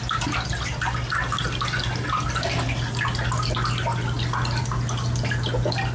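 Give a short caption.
Aquarium water trickling and splashing in many small, irregular drips, over a steady low hum from the tank's running equipment.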